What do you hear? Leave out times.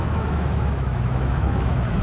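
Motor vehicle engine running with a steady low hum, its pitch rising and falling a little as the revs change, over a rumble of noise.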